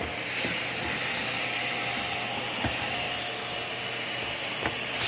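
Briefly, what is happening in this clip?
Shop vacuum running through the dust-collection hose on a pocket-hole jig, a steady hiss with a few light knocks as the plywood and jig are handled.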